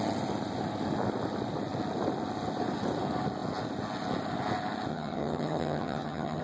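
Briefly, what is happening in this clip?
Single-engine floatplane on its takeoff run, its engine and propeller droning steadily as it skims across the water toward the listener.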